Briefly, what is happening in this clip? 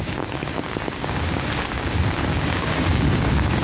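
Heavy rain falling steadily, with a dense close patter of drops.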